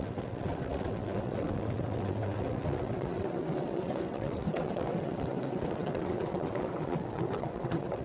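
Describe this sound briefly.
7mm-scale model steam train with coaches running past.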